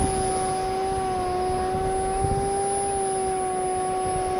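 Steady whine of the RC A-10 model's two electric ducted fans in flight, holding an even pitch with a slight waver.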